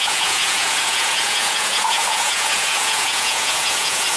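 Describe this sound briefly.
American Flyer S-gauge toy train, a steam locomotive pulling freight cars, running around an oval track: a steady motor whine over a fast, even clicking of the wheels on the rails.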